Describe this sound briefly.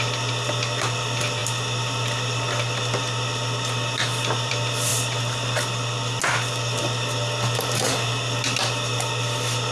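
Scattered small clicks and taps of a screwdriver backing the screws out of a black plastic project box, over a steady low hum.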